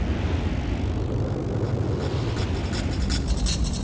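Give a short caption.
Wind buffeting an action camera's microphone, with the rumble of a Dirtsurfer's wheels rolling over hard sand, steady and loud.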